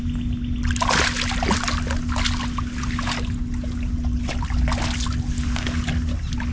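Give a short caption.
Steady hum of a boat's trolling motor, with scattered clicks and knocks as fishing gear and a rod with a fish on are handled.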